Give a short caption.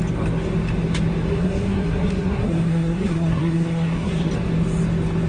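Steady low hum of a Boeing 737-800 heard inside the cabin as the airliner taxis after landing, its engines at idle.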